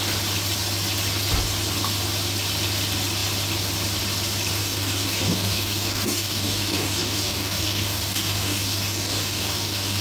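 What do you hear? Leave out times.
Pork chops sizzling as they fry in oil in a nonstick pan: a steady frying hiss with a few small pops scattered through it.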